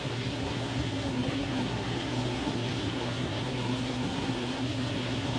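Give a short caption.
Table saw motor and its dust collection running steadily, the blade spinning free with no wood being cut. A loud, even drone with a low hum and a few faint ticks.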